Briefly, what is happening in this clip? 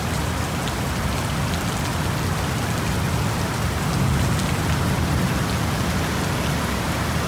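Heavy rain pouring steadily onto garden beds of wood-chip mulch, plants and grass.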